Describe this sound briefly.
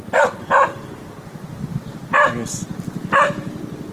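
A dog barking: a series of about six short barks at irregular intervals, the first two close together.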